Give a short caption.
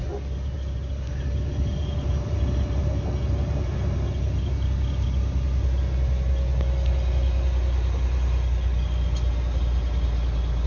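Fire engine driving, heard from inside its cab: a steady low engine and road rumble.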